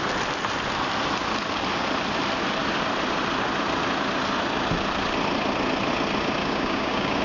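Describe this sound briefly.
Steady running noise of vehicles or machinery mixed with indistinct voices.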